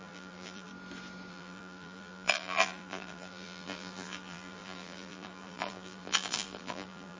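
Stainless steel lunchbox being handled: small steel lids pressed onto the containers and the box lid shut, giving a few sharp metallic clicks about two and a half seconds in and a cluster of clicks and clacks near the end. A steady low hum runs underneath.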